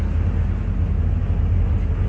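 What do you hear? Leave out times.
Off-road vehicle's engine running with a steady low rumble, heard from inside the cab while driving along a wet road, with an even road and tyre hiss over it.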